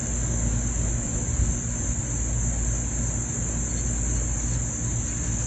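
Steady high-pitched drone of insects, unbroken throughout, over a low background rumble.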